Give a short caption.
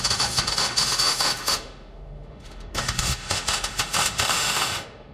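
MIG welder crackling as it lays beads on new sheet steel. It goes in three spells with short pauses between them, the last one brief.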